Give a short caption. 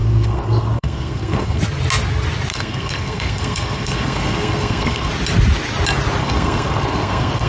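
Metal spoon clinking against a ceramic bowl while a sauce is stirred and mixed: scattered sharp clinks.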